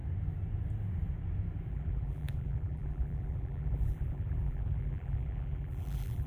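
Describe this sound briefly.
Steady low rumble of road and tyre noise inside a Tesla's cabin as it drives slowly through a road tunnel in traffic, with no engine sound from the electric drive.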